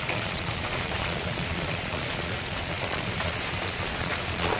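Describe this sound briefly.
Steady rain falling.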